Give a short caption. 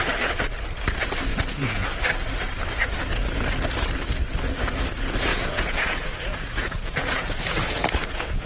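Mountain bike descending a rocky dirt trail: tyres crunching over dirt and rock, the bike rattling and knocking over bumps, with steady wind rumble on the helmet microphone.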